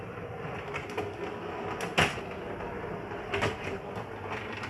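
Model tram running on the layout: a steady low motor hum with irregular clicks and clacks as its wheels cross rail joints and points, the loudest about two seconds in.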